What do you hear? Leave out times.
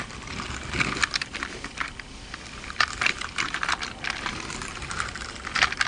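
Die-cast Hot Wheels Hypertruck and trailer rolled back and forth across carpet by hand: faint, scattered small clicks and rattles from the toy's wheels, with no squeaking.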